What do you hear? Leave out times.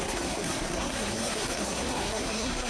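Freight train's tank cars and boxcars rolling past close by, a steady loud rumble with the wheels clattering over the rails.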